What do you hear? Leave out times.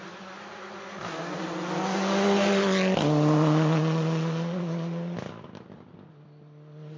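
Fiat 124 Abarth Rally R-GT's 1.8-litre turbocharged four-cylinder engine under hard acceleration on three passes, its pitch climbing and dropping back at each upshift of the sequential gearbox.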